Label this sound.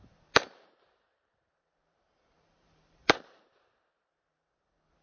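pistol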